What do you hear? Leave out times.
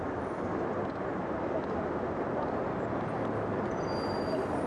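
Steady rolling noise of a pack of inline speed skaters' wheels on the road surface, mixed with spectators' voices.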